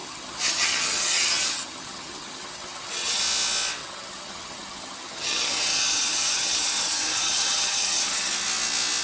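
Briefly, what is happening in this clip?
Bench grinder fitted with buffing wheels running steadily with its motor hum, and a hiss that comes and goes in about five spells as a hammer is held against the spinning wheel.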